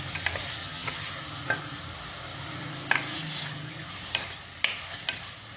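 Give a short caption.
Boneless chicken pieces sizzling in hot oil and garlic-ginger paste in a metal pan.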